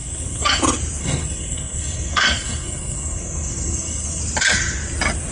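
Short, sharp macaque calls, about five brief cries spread a second or two apart.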